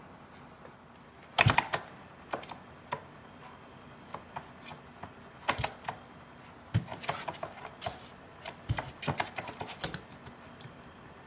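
A cockatiel pecking and chewing at cardboard: irregular sharp beak taps and clicks in quick clusters, starting about one and a half seconds in, the loudest taps at the start.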